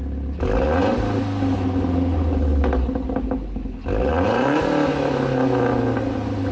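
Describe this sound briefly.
Mazdaspeed 3's turbocharged 2.3-litre four-cylinder, breathing through a catted downpipe and a non-resonated Magnaflow catback exhaust, revved while stationary.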